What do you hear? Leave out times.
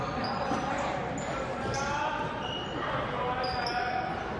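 A live basketball game in an echoing sports hall: the ball dribbled and bouncing on the wooden court, short high sneaker squeaks, and players and spectators shouting throughout.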